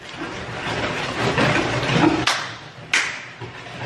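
Eggs being whisked in a bowl: a rough rustling scrape, with two sharp clinks of the whisk against the bowl after about two and a half seconds.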